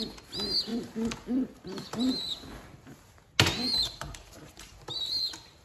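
Pigeons cooing in a quick run of low, repeated calls, with young pigeons peeping high and thin in between; a single sharp knock about three and a half seconds in is the loudest sound.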